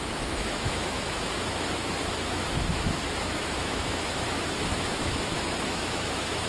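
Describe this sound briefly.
Small waterfall splashing down a rock face, a steady rush of falling water.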